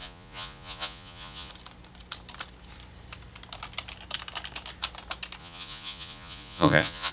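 Computer keyboard typing: an irregular run of faint key clicks as code is entered.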